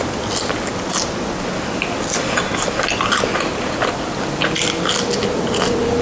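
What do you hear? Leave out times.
Close-up mouth sounds of a person biting and chewing Cajun fries: soft, wet clicks and smacks scattered irregularly throughout.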